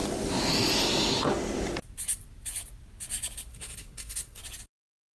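Light handling noise with one sharp tap about a second in, then, after an abrupt cut, a pen scratching on paper in quick short strokes as a signature is written, stopping dead about four and a half seconds in.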